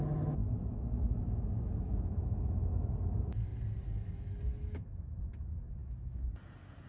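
Low rumble of a Toyota Tundra pickup driving, heard from inside the cab. It changes abruptly at a few edit cuts and drops much quieter near the end.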